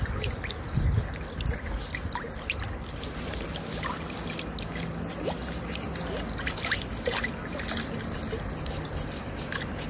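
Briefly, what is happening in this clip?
Small waves lapping and dripping against branches at the water's edge, with scattered small clicks and splashes.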